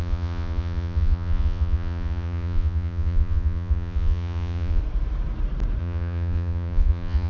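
Inside a Ford Fiesta driving slowly along a sandy dirt road: a steady low rumble of tyres, engine and wind with a couple of light knocks near the end.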